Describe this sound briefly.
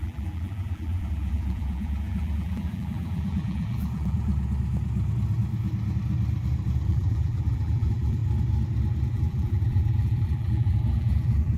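383-cubic-inch LS1-based V8 running through a 3-inch true dual exhaust with Hooker Aero Chamber mufflers. It holds a steady, deep exhaust note that rises and falls slightly a few times.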